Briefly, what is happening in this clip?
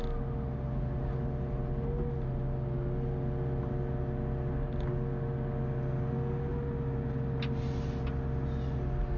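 Hitachi ZX48U mini excavator's diesel engine running under load, with a steady hydraulic whine as the boom and bucket dig through wet peat and mud. There are a few short knocks along the way.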